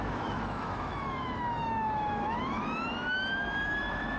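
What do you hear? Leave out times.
Police car siren sounding a slow wail.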